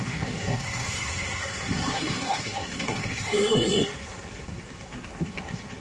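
Crowd chatter and passing traffic on a busy street, with a short horn toot about three and a half seconds in.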